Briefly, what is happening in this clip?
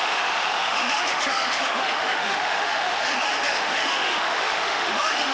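Loud, steady din of a large stadium crowd, many voices blending into one continuous noise with scattered individual shouts.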